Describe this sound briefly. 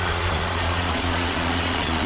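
Hopper of a 40-metre Alliance truck-mounted concrete pump churning as wet concrete pours in from the mixer chute and the agitator turns, over the steady drone of the engine and hydraulics.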